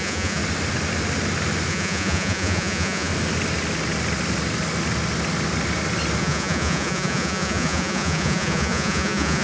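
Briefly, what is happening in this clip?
Farm tractor engine running steadily under load while pulling a weight-transfer sled.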